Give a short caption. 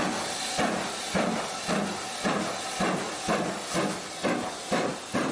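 Steam locomotive exhaust chuffing.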